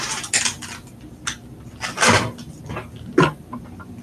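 A few short rustles and scuffs of items and packaging being handled and moved about during an unboxing, the loudest a little over two seconds in.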